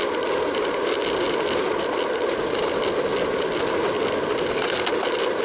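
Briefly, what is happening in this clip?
Steady rush of wind and road noise on a camera riding on a road bike at racing speed, with a constant small rattle and clicking of the camera and its mount from the road vibration.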